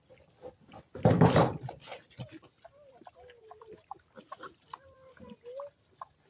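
Herd of pigs and piglets rooting and feeding, with one loud, harsh burst of animal noise about a second in, then faint wavering grunts and scattered small clicks.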